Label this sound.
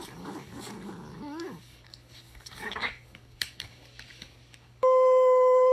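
dog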